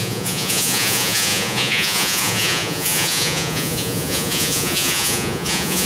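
Soft grass broom swishing across a smooth floor in a run of short strokes, a few a second, over a steady low hum.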